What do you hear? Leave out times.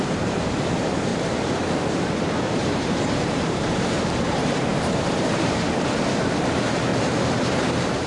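Steady rushing of water, mixed with wind noise.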